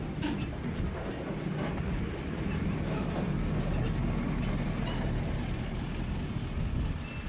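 Kubota KX71 mini excavator's diesel engine running with a steady low rumble and a few light clanks.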